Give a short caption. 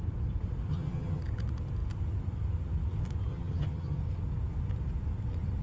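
Steady low rumble of wind buffeting the microphone.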